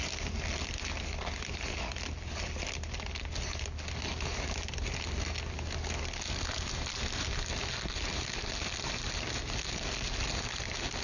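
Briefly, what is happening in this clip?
Continuous dense crinkling and crackling noise, made of many tiny irregular clicks, with no break.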